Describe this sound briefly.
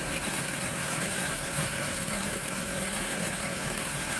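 Mitsubishi 4M40 four-cylinder turbo-diesel engine idling steadily while flush water circulates through its cooling system.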